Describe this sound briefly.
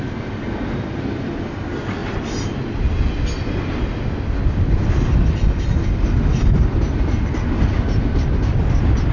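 Double-stack intermodal freight train's well cars rolling past.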